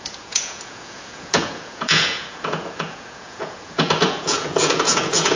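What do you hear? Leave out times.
A few metal knocks inside a car door.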